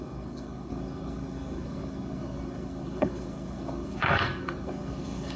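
A metal sheet pan knocks once against a stone countertop about three and a half seconds in as it is picked up, after a faint click a second earlier, over a low steady hum.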